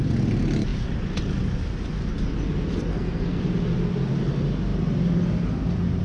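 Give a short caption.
Steady low rumble of a running motor vehicle engine, with a few light clicks and knocks as things are packed into a plastic motorcycle top box.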